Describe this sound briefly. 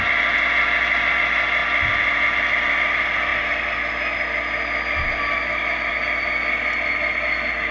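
SoundTraxx Tsunami sound decoder in an HO-scale Athearn Genesis SD70ACE model playing a simulated diesel locomotive engine through its small onboard speaker, with a high whine that slowly falls in pitch as the engine sound eases down.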